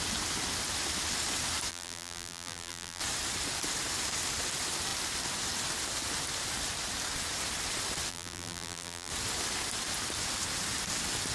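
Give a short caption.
Steady heavy rain falling on a hard surface, a constant hiss with a few louder single drop hits standing out.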